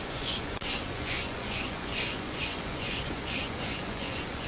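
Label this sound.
paintbrush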